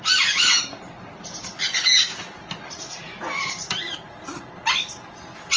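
African grey parrot giving short, high-pitched calls, about five of them spaced roughly a second apart.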